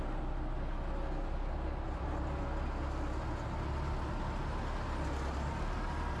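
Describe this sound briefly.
Universal 650 tractor's four-cylinder diesel engine running steadily under load, heard from inside the cab.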